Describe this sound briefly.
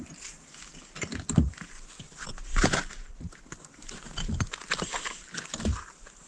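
Rough stones being set and shifted on a mortared stone wall: irregular knocks, clicks and scrapes of stone on stone and mortar.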